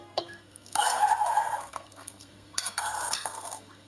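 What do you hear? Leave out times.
Boiled rice being scraped and tipped from a bowl into a steel pot.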